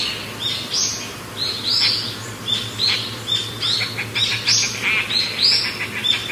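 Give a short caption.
Small birds chirping continuously.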